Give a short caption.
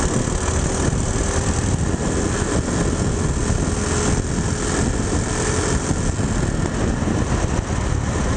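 Go-kart's Predator engine running flat out near the kart's top speed of about 38 mph, with wind rushing over the microphone.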